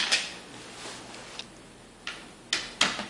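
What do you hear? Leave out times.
Irregular short scrapes, taps and clicks of a small screwdriver and small parts being handled inside an opened laptop chassis as screws are taken out and a little circuit board is set aside.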